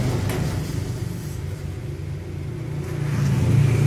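Low, steady mechanical rumble that swells about three to four seconds in.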